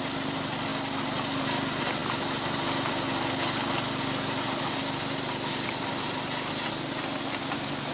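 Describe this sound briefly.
7¼-inch gauge live-steam miniature locomotive hissing steadily.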